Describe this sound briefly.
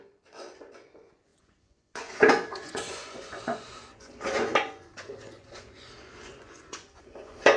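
Steel uprights of a MaxJax portable two-post lift clanking and rattling as they are moved and seated on their floor mounts.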